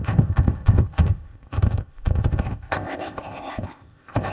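Knife chopping on a cutting board: a quick run of sharp knocks densest in the first second and a half, then scattered taps and scrapes.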